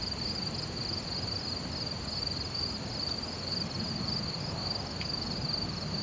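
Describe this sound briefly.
Chorus of field crickets and other insects singing in dry late-summer grass: a steady pulsing trill over a continuous high buzz.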